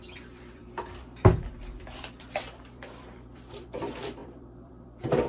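Scattered light knocks and clicks of kitchen items being handled on a counter, with one sharper knock a little under one and a half seconds in.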